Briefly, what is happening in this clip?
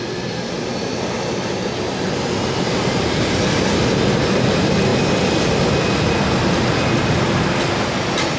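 Boeing 727-264F freighter's three Pratt & Whitney JT8D jet engines running at low power as it taxis, a rushing drone with turbine whine.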